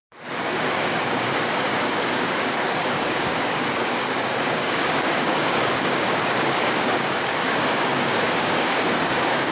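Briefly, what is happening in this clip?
Steady rushing hiss of flowing river water, even and continuous.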